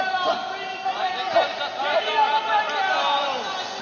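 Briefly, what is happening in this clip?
Several voices shouting and calling out over one another without a break, from people around the cage during the fighters' ground exchange.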